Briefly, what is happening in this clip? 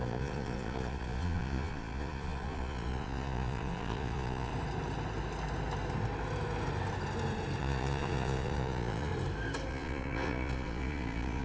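Mini Komatsu crawler dozer's diesel engine running steadily as the dozer pushes dirt and rock.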